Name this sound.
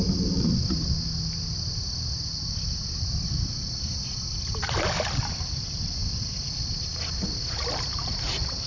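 insects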